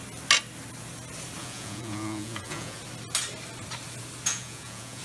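Busy restaurant din with a steady hum, a few sharp clinks of serving tongs and plates, the loudest just under half a second in, and a faint voice in the background a little after one and a half seconds in.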